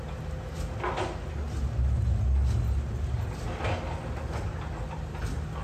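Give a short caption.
Cat 320D hydraulic excavator's diesel engine running with a steady low rumble while its bucket digs into soil and rock, with repeated knocks and clanks as rocks and the bucket strike.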